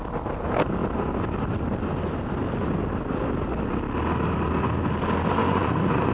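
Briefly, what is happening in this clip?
Motorcycle running at speed on a sand beach, its engine mixed with a steady rush of wind noise.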